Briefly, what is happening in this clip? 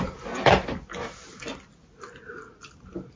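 Close-miked chewing and biting of sushi: soft, irregular mouth sounds.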